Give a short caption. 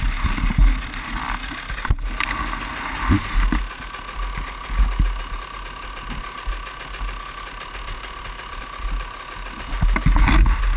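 Handling noise on a chest-mounted GoPro: irregular low thumps and rubbing as the camera is fitted and the wearer moves about, with a few sharp clicks.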